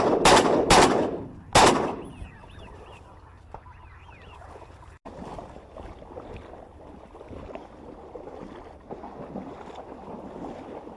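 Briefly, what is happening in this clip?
Shotgun shots at ducks.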